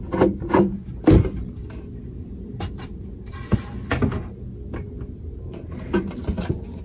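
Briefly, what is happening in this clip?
Plastic bottle and screw-on lid being handled on a table. A run of light clicks comes first.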